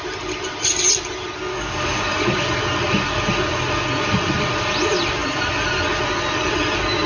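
Steady mechanical hum and whine of small electric motors: a slow geared motor turning the rotor plates of a home-built air-variable capacitor, with a 3D printer's motors running in the background. A short sharp click comes about a second in, and the low hum grows louder about one and a half seconds in.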